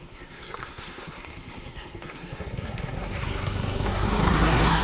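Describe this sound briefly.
A motor scooter passes close by.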